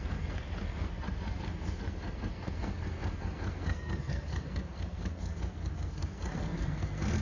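Heavy diesel race-truck engines idling low and steady as the trucks roll slowly past at close range.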